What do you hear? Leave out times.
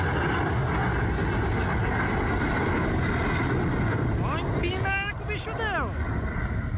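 Airbus A330-300 twin turbofan engines at takeoff thrust during the takeoff roll and climb-out, noisy and continuous.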